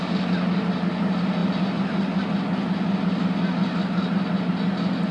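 Diesel locomotive's engine running with a steady low hum while it moves slowly, shunting cars.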